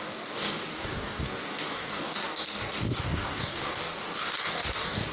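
Hard plastic parts of a toy beauty case clicking and clattering as they are handled, with a dull knock about three seconds in and a quick run of clicks near the end.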